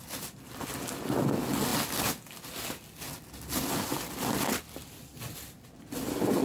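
Packing-paper stuffing crinkling and rustling in irregular handfuls as it is pulled out of a new backpack.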